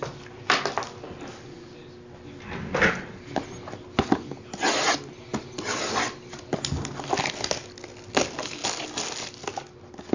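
Plastic shrink wrap on a cardboard card box being slit with a box cutter and pulled off: irregular crinkling and tearing rustles with a few short knocks, busiest in the middle and dying away near the end.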